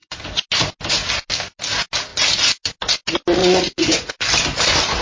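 Clams and porcini mushrooms sizzling as they fry in oil in a frying pan, a steady hiss broken again and again by brief silent gaps.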